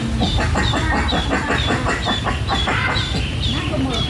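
Baby chick peeping: short high peeps falling in pitch, about two a second, over a rapid scratchy clicking in the first half.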